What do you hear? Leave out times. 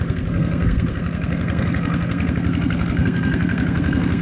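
A small engine running steadily with an even low hum, the pump engine draining the pond. A few short sharp sounds stand out over it.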